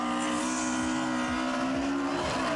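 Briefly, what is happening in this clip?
Race car engine revving hard, its pitch creeping up.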